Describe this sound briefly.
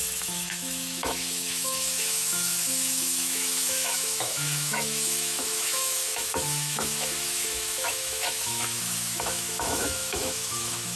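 Food frying in a pan, with a utensil stirring and scraping against it in quick clicks over the sizzle.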